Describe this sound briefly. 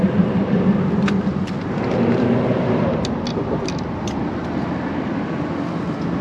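A motor engine running steadily nearby.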